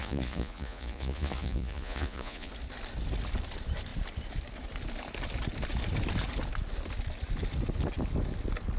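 Mountain bike riding down a rocky trail: wind buffeting the microphone over a steady low rumble of tyres on rock and dirt, with frequent knocks and rattles from the bike jolting over stones.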